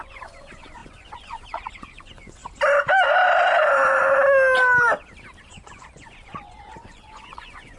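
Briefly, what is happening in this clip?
A large flock of chickens clucking and calling all together.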